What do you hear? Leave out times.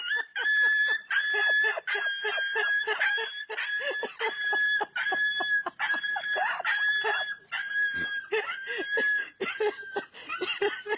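An animal screaming in distress: a sudden burst of shrill cries.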